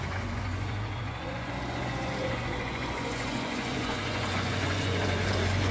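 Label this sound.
loader engine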